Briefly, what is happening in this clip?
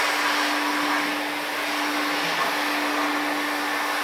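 Vacuum extraction machine running steadily: a constant motor hum over a rush of air through the nozzle as it is worked over brickwork for desalination.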